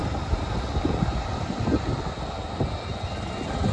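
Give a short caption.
Wind rumbling unevenly on the microphone of a camera carried along a road by bicycle.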